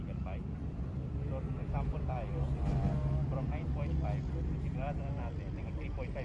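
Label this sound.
speech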